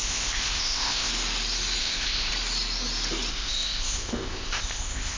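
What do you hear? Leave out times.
Several electric 1/10-scale radio-controlled racing cars running laps together, their motors making high-pitched whines that rise and fall as they accelerate out of and brake into the corners.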